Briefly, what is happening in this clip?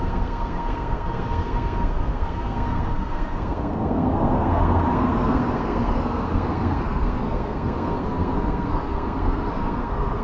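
Wind and tyre hiss on wet pavement from a moving e-bike, with a steady high whine from its hub motor running under pedal assist.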